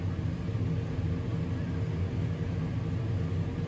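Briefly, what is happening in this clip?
Combine harvester running steadily while its unloading auger pours shelled corn into a grain cart, heard from inside the cab as an even engine and machinery drone with a hiss of grain over it.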